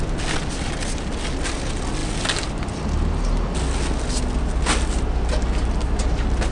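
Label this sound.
hose nozzle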